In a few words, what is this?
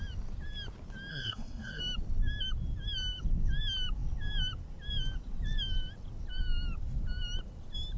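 predator call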